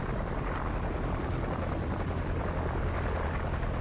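Helicopter in flight: steady rotor and turbine noise with a heavy low rumble.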